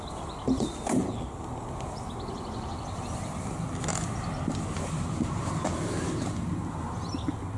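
Door handle and latch of a 1972 Rover P5B clicking as the driver's door is opened: two sharp clicks about half a second in, then a few fainter clicks.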